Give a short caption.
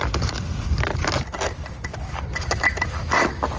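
Soapy brush and sponge scrubbing the plastic parts of a table fan: irregular wet rubbing and scraping strokes.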